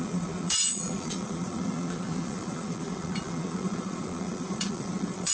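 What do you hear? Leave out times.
Steady low hum of a running forge.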